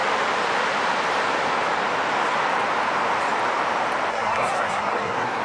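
A steady, even rush of outdoor noise with no distinct events, most likely traffic noise.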